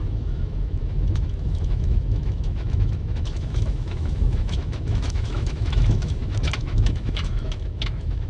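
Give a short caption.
Car rolling slowly over a bumpy dirt road, heard from inside the cabin: a steady low rumble of tyres and running gear with many small irregular knocks and rattles from the bumps.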